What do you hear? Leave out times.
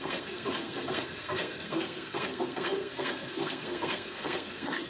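Old 22 hp single-cylinder horizontal diesel engine of the Ruston type running steadily with an even, rhythmic exhaust beat while belt-driving a flour mill.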